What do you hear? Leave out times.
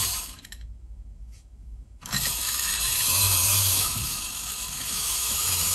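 Spring-driven clockwork walking mechanism of a 1950s Alps Mr. Robot tin toy robot running as it walks, just after being wound.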